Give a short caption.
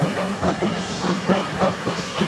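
Steam train pulling away: the locomotive's exhaust and hissing steam over the clatter of the coach wheels on the rails.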